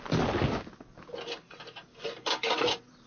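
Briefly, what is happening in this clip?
A small metal billy pot being set on a twig fire among stones: scattered clinks and knocks of metal against rock and gravel.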